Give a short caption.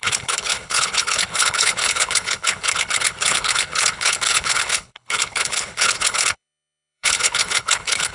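Rapid typing: a dense, fast run of key clicks, broken by four short silent pauses.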